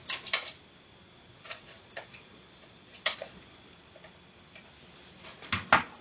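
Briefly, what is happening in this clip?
Clicks and clinks of a hard drive and its drive caddy being handled, turned over and pushed together.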